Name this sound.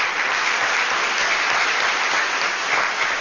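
applause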